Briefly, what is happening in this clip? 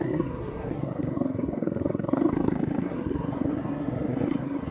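Dirt bike engine running while riding, its pitch shifting up and down with the throttle.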